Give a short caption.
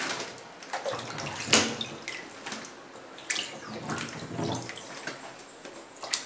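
Water sloshing and splashing in a water-filled laundry sink as hands rub and turn a batch of red fruits to wash them, with irregular sharp splashes.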